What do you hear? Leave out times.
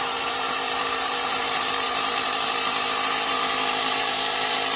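Loud, steady machine hum from a running motor, made of several steady tones.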